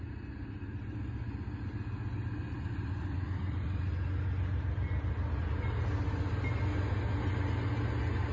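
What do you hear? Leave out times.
Norfolk Southern diesel freight locomotives approaching.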